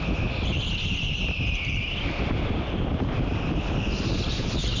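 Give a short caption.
Go-kart running at race pace, heard from the kart's onboard camera: a steady drone of motor and wind rush, with high tyre squeals coming and going several times through the corners.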